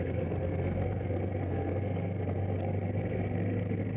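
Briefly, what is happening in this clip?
Motorcycle engine running steadily as the bike rides a dirt forest track.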